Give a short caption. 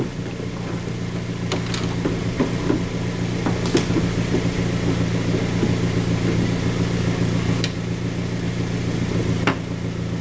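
A vehicle engine idling steadily, with a few sharp knocks now and then.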